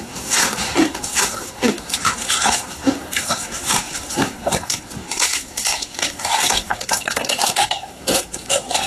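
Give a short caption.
Hard ice cubes being bitten off a frozen cluster and crunched between the teeth.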